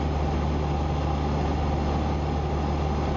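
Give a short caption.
Cessna 172's piston engine and propeller running with a loud, steady drone, holding one even pitch.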